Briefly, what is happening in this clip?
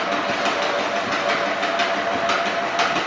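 Potter's wheel spinning: a steady mechanical hum with irregular light clicks and rattles.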